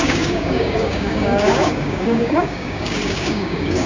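Indistinct talk of several people in a busy hall, with no clear words.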